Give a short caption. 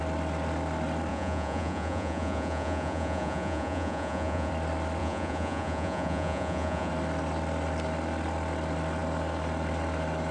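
Boat engine running steadily under way, a constant low drone with a steady higher hum over it and no change in speed.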